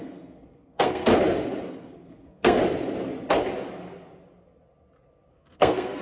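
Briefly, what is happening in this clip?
Six single shots from a short-barrelled Mk18-style AR-15 rifle, fired at an uneven pace with two of them in quick succession. Each report rings off into a long echo in the indoor range.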